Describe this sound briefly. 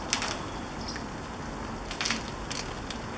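Hands-on car-detailing work: a few irregular sharp clicks and crackles over a steady low hiss.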